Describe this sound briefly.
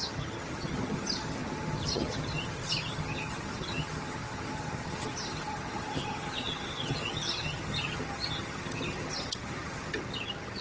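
Wild birds chirping in the background, with many short, high calls scattered throughout over a low outdoor hiss. There is one sharp click late on.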